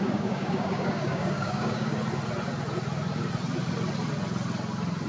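A steady, even engine hum, like a motor vehicle idling, under constant background noise.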